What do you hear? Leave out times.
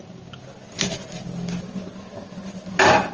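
Pressure cooker lid being twisted open by its handle: a couple of faint clicks.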